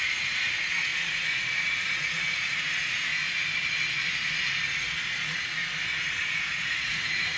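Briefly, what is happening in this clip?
N gauge model railway in operation.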